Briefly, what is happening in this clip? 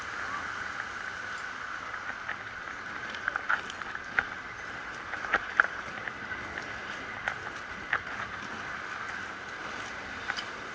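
A bicycle riding along, heard through a camera mounted on it: a steady rushing noise with scattered sharp clicks and rattles from bumps.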